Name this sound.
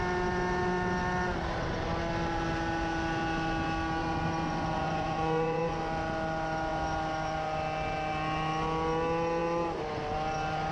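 moped engine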